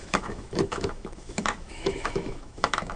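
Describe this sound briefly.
Flexible pouring spout being fitted and screwed onto a plastic jerry can: an irregular run of small plastic clicks, scrapes and knocks.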